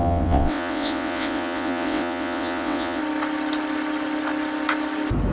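A spoon scooping cornstarch into a plastic measuring cup: soft scraping and a few light clicks and taps, over a steady faint hum.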